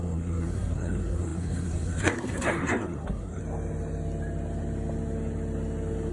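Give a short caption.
Case 9020B hydraulic excavator's diesel engine running steadily under load, with a higher whine that comes and goes as the boom and bucket work.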